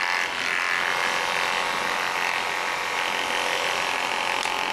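Liveryman electric horse clippers running steadily as the blades shear through a pony's thick winter coat, with one small click near the end.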